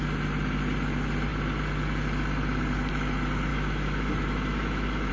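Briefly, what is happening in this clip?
LS G3033H compact tractor's diesel engine running steadily at a constant speed while the tractor pushes a shed with its front loader bucket.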